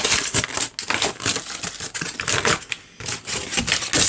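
A sheet of white paper being crumpled and handled in the hands: a dense run of quick crackles, with short pauses about a second in and about three seconds in.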